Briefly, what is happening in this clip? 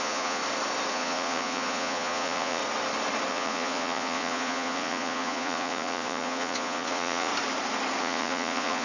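WMW UPW 63 two-roll thread rolling machine running with a steady mechanical hum and a high hiss.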